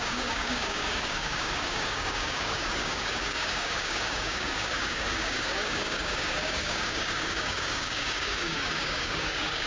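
Fountain jets splashing steadily into a pool: a continuous watery hiss.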